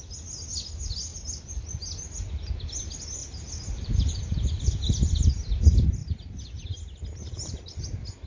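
Many small birds chirping and twittering at once: a dense, unbroken run of short, high, falling notes. A low rumble on the microphone swells about four to six seconds in.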